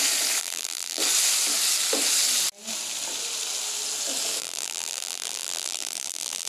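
Pointed gourd pieces sizzling steadily as they fry in hot oil in a non-stick wok, stirred with a wooden spatula. The sizzle drops out for an instant about two and a half seconds in.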